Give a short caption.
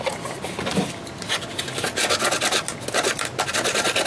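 Cardboard being torn and its edges picked and ripped apart by hand, a dry rasping and crackling that comes in several long stretches, with a few scissor snips.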